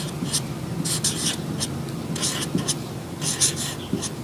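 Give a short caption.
Felt-tip marker writing on a sheet of paper: faint short hissing strokes of the tip across the paper, coming in clusters with brief pauses between letters and numbers.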